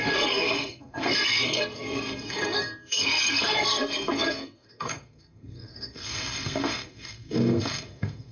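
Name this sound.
spoon and pan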